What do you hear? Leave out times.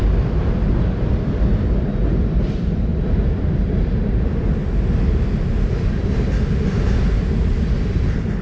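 Freight train crossing a steel railroad bridge.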